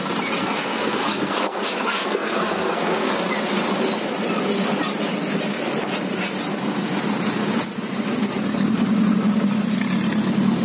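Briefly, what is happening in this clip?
Road traffic crossing a railway level crossing.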